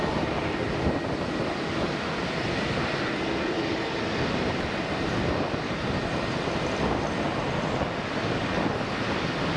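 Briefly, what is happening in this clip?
Jet engines of a Hainan Airlines Airbus A330 on the runway.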